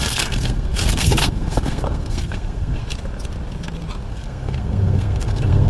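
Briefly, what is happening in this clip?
Small metal hardware and keys handled and set down: scattered clicks, scrapes and key jangles from a solar panel's aluminium tilt bracket being fitted.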